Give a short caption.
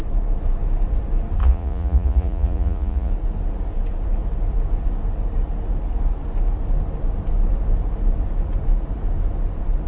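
Steady low rumble of a car driving along a city street, road and engine noise heard from inside the car.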